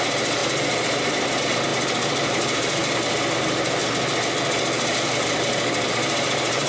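Walk-in cooler evaporator fans running: a steady rush of air with a low mechanical hum, unbroken throughout.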